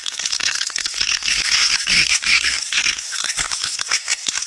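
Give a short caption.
Swiftlet calling sound: a dense, unbroken stream of rapid high chirps and twitters of swiftlets, the kind of call recording played in a swiftlet house to lure the birds in to roost and nest.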